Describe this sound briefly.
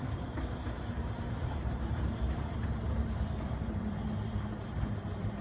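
Two-foot-gauge electric box motor running along the track: a continuous rumble and clatter of steel wheels on rail, with a steady hum from its VFD-driven AC traction motors.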